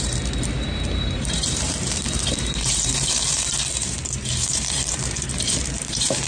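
Oil sizzling and crackling on a hot clay pan as it is rubbed over the surface with a piece of aubergine stalk, a little louder from about two and a half seconds in.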